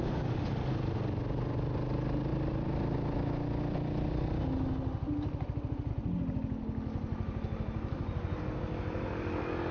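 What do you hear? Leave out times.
Motorcycle engine running while riding in traffic, its pitch rising and falling with the throttle.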